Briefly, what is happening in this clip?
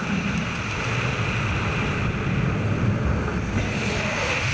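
Single-engine propeller plane's engine running at jump power, with a loud steady rush of wind through the open door and across the camera.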